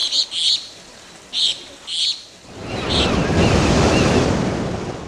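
Short bird chirps in quick little groups, then about halfway a sea wave rushes in, swells and slowly dies away, with one more chirp over it.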